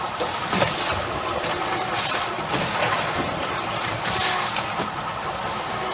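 Steady wind and water noise aboard a small open boat at sea, with a few brief louder swishes.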